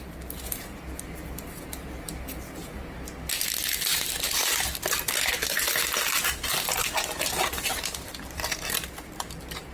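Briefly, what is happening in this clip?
Kitchen handling sounds: scattered clicks and knocks of cookware and a wooden cutting board being handled.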